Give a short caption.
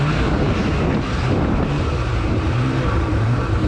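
Snowmobile engine running under way, its pitch rising and falling with the throttle.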